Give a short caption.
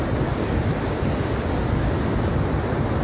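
Waves breaking on a sandy beach as a steady wash of surf noise that swells and eases a little, with wind rumbling on the microphone.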